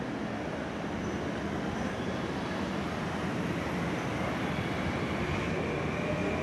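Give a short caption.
Electric local train running through the station, its motors whining in a tone that slowly rises in pitch as it gathers speed, over steady wheel and running noise.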